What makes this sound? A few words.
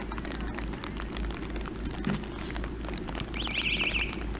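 outdoor ambience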